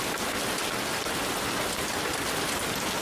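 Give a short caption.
Steady rain: an even hiss with scattered drop ticks that holds at one level throughout.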